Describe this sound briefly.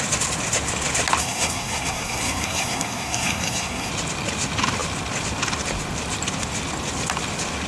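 Hanoverian mare's hooves beating on sand arena footing at the trot.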